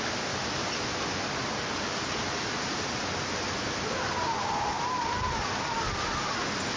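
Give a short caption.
Steady wind hiss in a snowstorm.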